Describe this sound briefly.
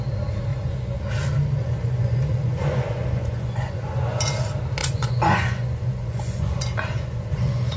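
Chopsticks clicking against a plate with eating noises, over a steady low hum.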